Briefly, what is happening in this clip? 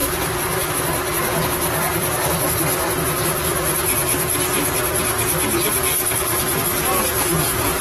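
Stiff bristle brush scrubbing soft pastel into paper: a dry, scratchy rubbing, with a few light clicks scattered through, over a steady hum.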